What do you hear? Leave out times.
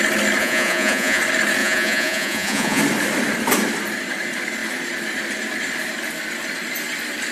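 Sugar cone baking and rolling machine running.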